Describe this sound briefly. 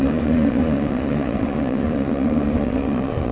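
Frecciarossa ETR 500 high-speed train pulling slowly into the station, giving a steady electric hum with one held low tone over a rumble.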